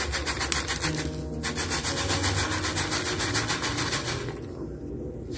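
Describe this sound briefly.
Small crushed white decorative stones pouring off a sheet of paper into a small clay pot: a dense stream of tiny rattling clicks in three runs.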